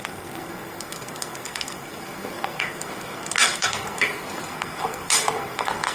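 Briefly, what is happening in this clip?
Plastic case of a Logitech K220 wireless keyboard being handled and pried apart.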